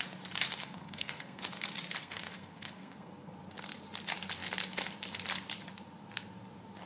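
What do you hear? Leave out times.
Small clear plastic zip-lock bag crinkling as it is handled, in two spells of rustling.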